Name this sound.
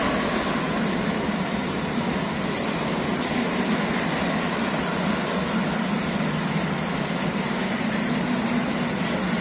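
freight train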